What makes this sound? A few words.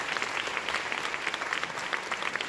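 audience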